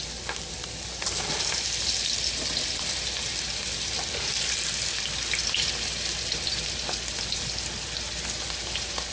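Russet potato wedges sizzling in hot canola oil in a stainless steel skillet, the first fry at about 325 °F. A steady crackling hiss, with scattered light clicks as more wedges go into the pan.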